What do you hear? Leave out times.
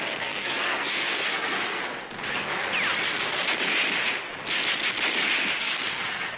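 Continuous battle gunfire, rifle and machine-gun fire crackling densely with the loudness rising and falling, on an old film soundtrack that is hissy and dull with no high end.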